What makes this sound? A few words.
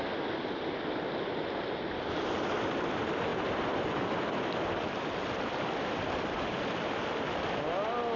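stream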